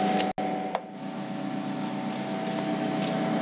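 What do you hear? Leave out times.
Nobo Horizon 250C overhead projector's cooling fan running with a steady hum.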